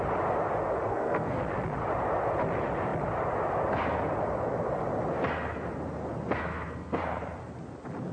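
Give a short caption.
Artillery barrage mixed with gunfire: a dense, continuous rumble of fire.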